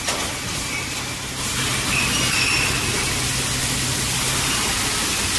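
Glass wine bottles clinking against each other now and then as they are handled, over a steady hiss of background noise.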